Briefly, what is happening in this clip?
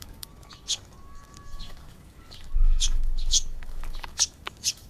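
Eurasian tree sparrow chirps.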